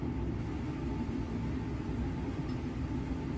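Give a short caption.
Steady low rumble of a laboratory fume hood's ventilation airflow.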